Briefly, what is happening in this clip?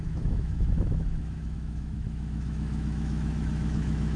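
1997 Neon's 2.0 L DOHC 16-valve four-cylinder engine idling steadily, heard at the engine bay and at the exhaust.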